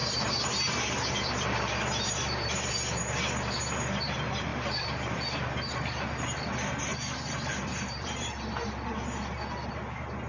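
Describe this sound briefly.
Shantui SD16 crawler bulldozer working, its diesel engine running steadily under load as it pushes soil and grass, with high squealing from the steel tracks and undercarriage.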